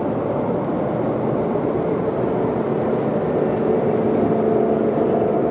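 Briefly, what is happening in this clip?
Model Class 55 Deltic diesel locomotive and its coaches running past on a model railway layout.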